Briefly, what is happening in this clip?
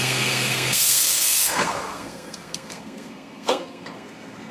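Multi-axis CNC milling machine cutting a brass part, its spindle running with a steady hum.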